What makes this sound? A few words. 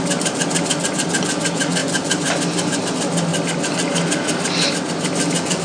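food sprinkling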